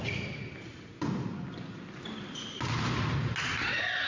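A volleyball struck twice during a rally, about a second and a half apart, each hit echoing in a gymnasium.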